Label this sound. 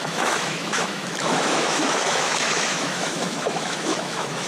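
kayak paddling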